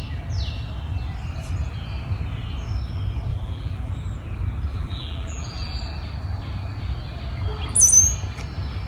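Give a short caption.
Backyard birds calling.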